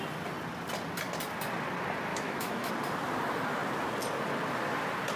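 Steady running of a truck-mounted crane's diesel engine, with scattered sharp clicks and taps on top.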